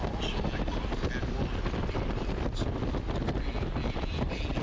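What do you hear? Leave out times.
Wind buffeting the microphone at a steady cruise on a Honda GL1500 Gold Wing motorcycle, with the bike's flat-six engine and tyre noise underneath.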